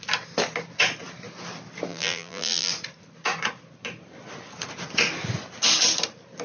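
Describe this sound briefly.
Irregular clicks, taps and small rattles from an e-bike's handlebar and controls being handled and adjusted, with a few sharper knocks.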